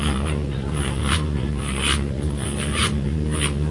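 A grooming brush drawn through a German Shepherd's long coat to pull out dead hair, making repeated short scratchy strokes at an irregular pace. A steady low rumble sits underneath.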